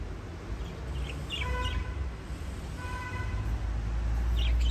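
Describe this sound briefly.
Caged budgerigars chirping in short, scattered chirps.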